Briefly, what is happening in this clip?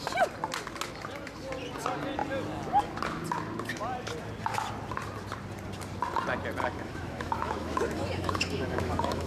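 Irregular hollow pops of pickleball paddles hitting plastic balls on nearby courts, with players' voices and chatter around them.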